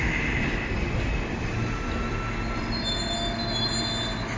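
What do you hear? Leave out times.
New York City Subway R160A train on the J line, running on elevated track with a steady rumble and sharp clicks of its wheels over rail joints, plus a thin metallic squeal from the wheels on the rails.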